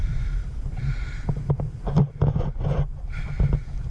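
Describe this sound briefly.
Footsteps crunching on a gravel dirt road, with wind rumbling steadily on the microphone.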